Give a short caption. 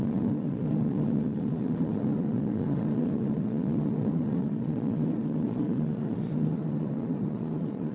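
Cabin noise of an Airbus A330-300 decelerating on its landing rollout: a loud, steady, deep rushing roar of the engines and the wheels on the runway.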